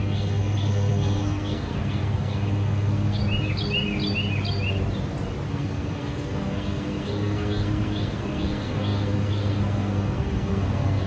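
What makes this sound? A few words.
bird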